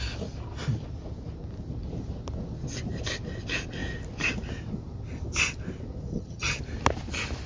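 Car wash heard from inside the car's cabin: a steady low rumble with short, irregular swishing hisses of brush strokes and spray against the soaped windows and body.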